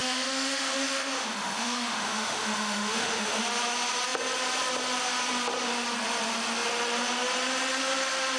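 Small nitro engine of a radio-controlled car buzzing at high revs while the car drives, its pitch wavering up and down a little with the throttle, with a brief dip about one and a half seconds in.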